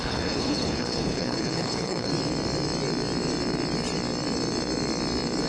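Steady background ambience: a continuous high-pitched trill over a low, even rumble.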